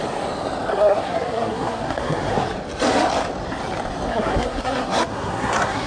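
Skateboard wheels rolling on concrete as a skater carves a bowl: a steady rolling rumble, with a short louder burst about three seconds in.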